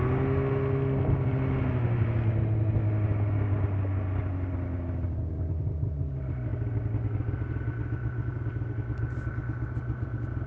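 Snowmobile engine running at low speed, its pitch rising and then falling back a second or two in before settling into a steady idle. A few light clicks near the end as the camera housing is handled.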